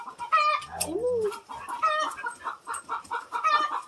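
Chickens clucking: a quick run of short clucks with a louder, higher call about every second and a half. A brief low sliding vocal sound comes about a second in.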